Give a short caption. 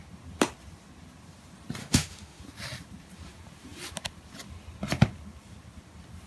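A cardboard cat-toy box being handled and set down on a carpet: soft rustles with scattered light taps and knocks.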